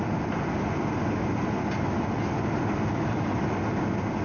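Steady, even low rumble and hiss inside a parked Boeing 777-300ER cabin, with the air conditioning running.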